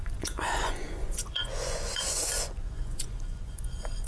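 Wooden chopsticks clicking and tapping against dishes as noodles are picked up, about five sharp clicks with a little ring to some, between two stretches of soft rustling noise.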